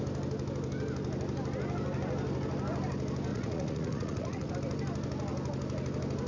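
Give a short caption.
An engine running steadily with a fast knocking beat.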